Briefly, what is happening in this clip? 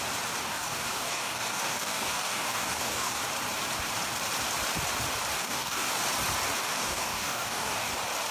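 Heavy rain falling steadily as a continuous even hiss.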